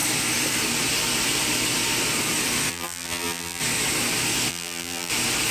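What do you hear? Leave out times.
Steady low hum and hiss of reef aquarium equipment running.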